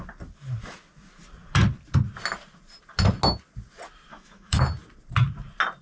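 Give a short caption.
Flat stone slabs knocked and set down on one another, giving a string of sharp clacks and clinks.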